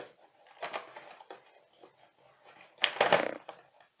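Small scissors snipping and prying at a cardboard box's tape and flap: a few sharp clicks, then a louder burst of cardboard scraping and rustling about three seconds in.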